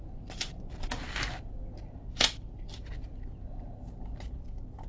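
A multi-purpose tool's cutting jaws snipping through a porcupinefish's spiny skin: a handful of sharp snips and clicks with a longer scrape just after a second in, the loudest snip about two and a half seconds in.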